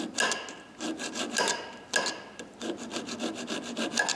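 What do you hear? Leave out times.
Hand file scraping across the steel tip of a Phillips screwdriver in runs of short strokes with pauses between, reshaping the facets of a broken tip.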